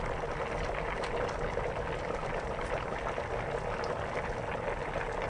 Sound effects > Objects / House appliances
Just beans boiling in the stove in a pot. Recorded with Zoom H2.